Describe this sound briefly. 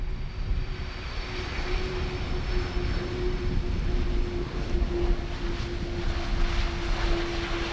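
KLM Boeing 747-400's four jet engines running as the airliner rolls along a wet runway.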